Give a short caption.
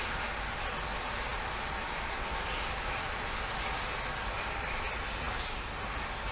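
A few knocks and clatters.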